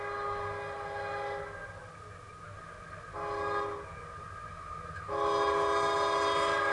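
Horn of Union Pacific locomotive 7698 sounding a chord of several tones as the train approaches. A long blast ends about one and a half seconds in, a short blast follows near the middle, then a long blast begins and grows steadily louder: the long, long, short, long signal for a grade crossing.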